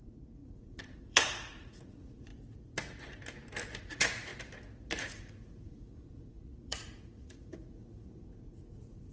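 Paintbrushes being set down and handled on a tabletop among other brushes: a handful of light taps and knocks, the loudest about a second in, over a faint steady low hum.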